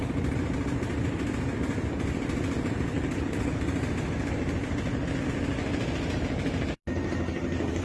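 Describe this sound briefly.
Engine running steadily, a loud constant mechanical noise.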